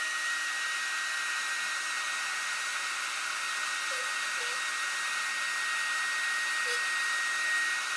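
Mini hair dryer switched on and running steadily, a high whine over the rush of air. It is switched off near the end, and its whine falls as the motor winds down.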